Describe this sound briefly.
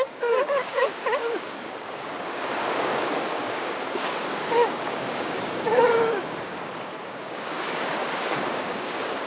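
Surf washing on a shore.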